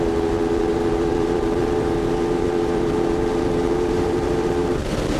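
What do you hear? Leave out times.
Suzuki Raider 150 Fi single-cylinder motorcycle engine running on the road, heard with heavy wind rush over the microphone.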